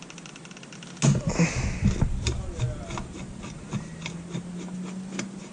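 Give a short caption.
Hand-disassembly of a carburetor: a screwdriver turning out the top-cover screws, with scattered metal clicks and clinks as the screws, tools and the cover are handled.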